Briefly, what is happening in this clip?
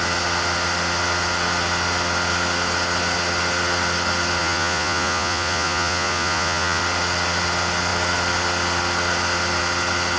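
Amphibious microlight trike's engine and pusher propeller running steadily in level flight, an even drone that does not change in pitch or loudness.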